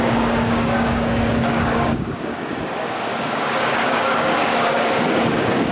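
GCI wooden roller coaster train running along its wooden track, heard as a dense rumble, over a steady hum. The sound drops away suddenly about two seconds in, then builds back up.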